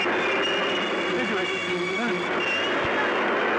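Busy street traffic: a steady rush of vehicle noise with people's voices calling over it.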